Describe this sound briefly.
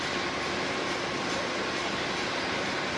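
Spiral paper tube winding machine running steadily at speed, paper plies feeding onto the mandrel: loud, even mechanical running noise with a faint steady hum.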